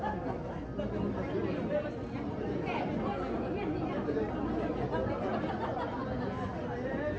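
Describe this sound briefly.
Many people talking at once: steady, overlapping chatter of a gathered group of guests.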